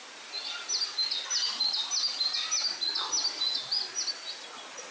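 A small songbird singing a quick, repeated phrase of high notes that each sweep downward, about two phrases a second, for around four seconds before it stops.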